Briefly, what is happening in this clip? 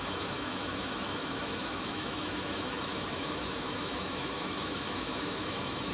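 Pink noise test signal played loud through a Germany Zero120 loudspeaker (DS12W65 bass driver, DS44T25 tweeter) for a real-time analyser frequency-response measurement: a steady, even rushing hiss across the whole range.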